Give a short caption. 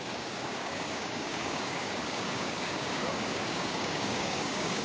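Bregalnica river in flood after heavy rain, its swollen, fast-moving water rushing and churning in a steady, dense roar of noise that grows slightly louder.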